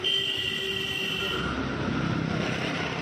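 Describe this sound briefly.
Loud, steady motor-vehicle traffic noise on a street.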